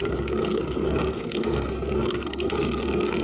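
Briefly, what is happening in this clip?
Steady, muffled rush of wind and tyre noise picked up by a camera mounted on a mountain bike riding along a paved road, with short faint snatches of voice here and there.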